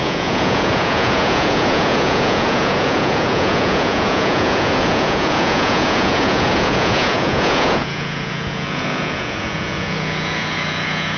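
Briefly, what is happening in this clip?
Motorcycle riding at speed, with heavy wind noise buffeting the microphone over the engine.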